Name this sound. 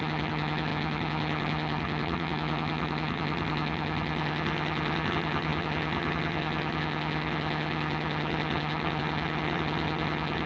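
diesel engine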